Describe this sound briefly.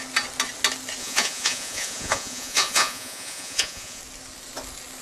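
Metal tongs tapping and scraping on a nonstick frying pan while stirring shallots, olives and capers, over a light sizzle of frying. The sharp clicks come irregularly.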